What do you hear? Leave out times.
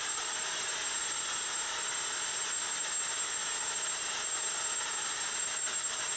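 Homemade leaf blower running steadily: a loud, even rush of air with a steady high-pitched whine.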